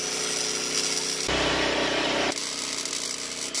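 Arc welding on a car's exhaust pipe underneath the car: a steady hiss with a faint hum running through it. It turns louder and harsher for about a second in the middle.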